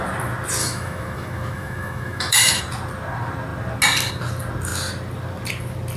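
Metal spoon clinking and scraping against a ceramic bowl of food, about five short clinks, the loudest about two seconds in.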